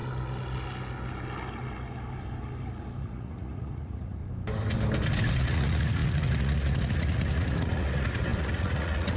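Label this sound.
aircraft engine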